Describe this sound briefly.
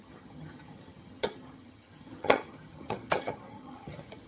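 Packaging crinkling and rustling while a small clear plastic nine-drawer organizer is unboxed.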